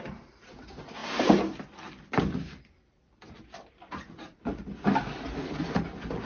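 Cardboard shipping box being unpacked: the flaps scraping and folding open, with rustling and a few knocks as the contents are lifted out and set on a table. The sound cuts out completely for a moment about two and a half seconds in.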